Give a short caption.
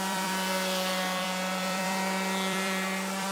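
TOTAL TF1301826 electric finishing sander running under load with a steady hum, its pad sanding an old painted wooden board.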